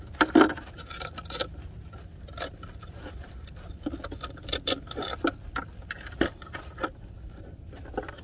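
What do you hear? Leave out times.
Irregular clicks, taps and light scrapes of hands handling a Volantex SR65 RC boat's hull and hatch while fitting gear inside it, over a low steady rumble.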